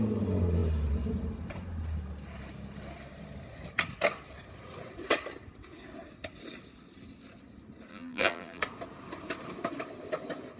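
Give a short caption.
Skateboard rolling on rough asphalt, with repeated sharp cracks of the tail popping and the deck and wheels slapping the ground on landings and bails.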